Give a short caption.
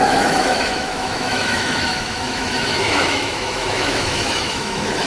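SBB electric passenger train passing, its coaches' wheels rumbling on the rails with a high wavering squeal.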